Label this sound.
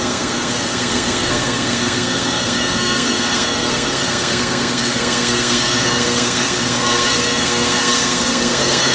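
welding arc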